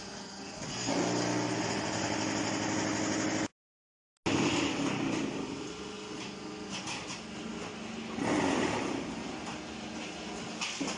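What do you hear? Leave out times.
Hydraulic vibration concrete block-making machinery running.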